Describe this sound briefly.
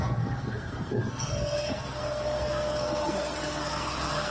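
Komatsu motor grader's diesel engine running steadily as the grader moves along grading soil. Uneven low thumps come first.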